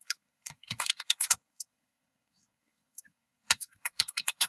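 Typing on a computer keyboard in two quick runs of keystrokes, one about a second in and another near the end.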